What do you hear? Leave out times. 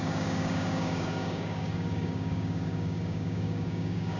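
Ditch Witch SK600 mini skid steer running steadily while its hydraulic flail mower attachment cuts through brush.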